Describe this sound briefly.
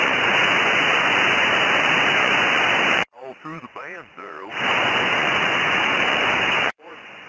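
ANAN 8000DLE software-defined radio receiving in upper sideband on the 20 m amateur band: a steady hiss of band noise, cut off sharply above about 3 kHz by the receive filter.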